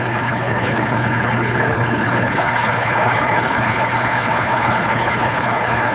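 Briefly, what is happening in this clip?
Metal lathe running steadily, turning a part down to diameter: a continuous, even machine hum with a steady higher whine.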